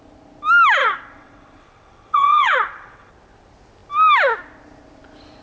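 Three cow elk mews blown on a diaphragm mouth call, about a second and a half apart. Each is a short, high note that rises briefly and then drops away, made with the jaw dropped to hold a consistent tone.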